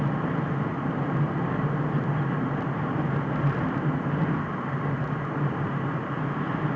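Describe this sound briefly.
Steady road and engine noise of a car driving at about 70 km/h, heard from inside the cabin.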